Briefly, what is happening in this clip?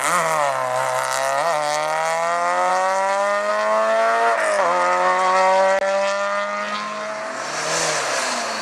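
Hillclimb race cars accelerating hard up a twisting mountain road. Engine pitch climbs steeply through each gear and drops sharply at each upshift, many times over, as one car passes and the next arrives. Tyres squeal at times in the hairpins.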